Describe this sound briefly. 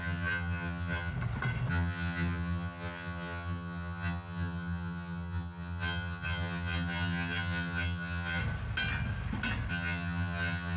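Railway tank wagons rolling slowly over yard track: a steady low rumble with irregular sharp metallic clicks from the wheels passing over rail joints and points, each with a brief ringing tone, coming in two clusters.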